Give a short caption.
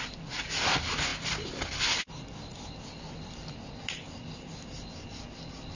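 Kitchen food-prep handling.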